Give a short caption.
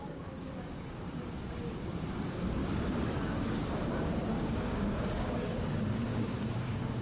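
Hess Swisstrolley 5 trolleybuses passing on wet cobblestones.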